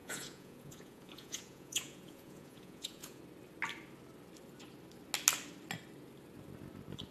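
Cooked crab leg shells being snapped and picked apart by gloved hands: a scattered string of short, sharp cracks and crackles, the loudest a double crack about two-thirds of the way through.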